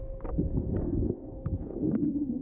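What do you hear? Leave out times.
Muffled underwater sound picked up by a GoPro in its waterproof housing: a continuous low rumble of water moving past the camera, with scattered sharp clicks.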